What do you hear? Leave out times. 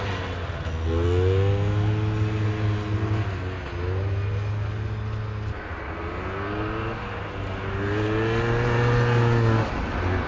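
Vintage racing snowmobiles' two-stroke engines revving, their pitch climbing and dropping again and again as the sleds accelerate and back off around the course.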